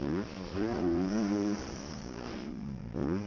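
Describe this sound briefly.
Honda CRF250R single-cylinder four-stroke motocross engine ridden hard on a dirt track, its revs climbing and dropping over and over with throttle and gear changes. Heard from a helmet-mounted camera.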